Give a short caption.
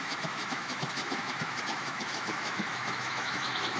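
Rapid hoofbeats of an Icelandic horse ridden at speed on a dirt track.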